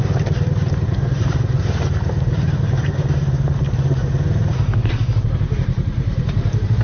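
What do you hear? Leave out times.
Side-by-side UTV engine running steadily under light throttle, a loud, even drone with a fast pulsing beat.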